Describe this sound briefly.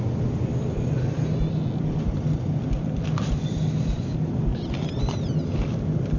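Steady low hum of a supermarket freezer aisle, with scattered short rustles and knocks as frozen-meal boxes are handled at an open glass freezer door.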